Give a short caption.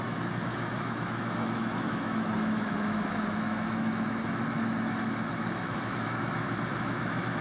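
Tractor diesel engine running hard while driving a tractor-mounted silage chopper that cuts maize stalks and blows the chopped forage out of its spout. The engine note sags and recovers now and then as it takes the load of the stalks.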